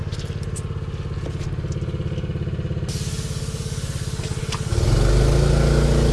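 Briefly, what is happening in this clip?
Gas-powered air compressor's small engine running steadily while it pumps air into a loader tire.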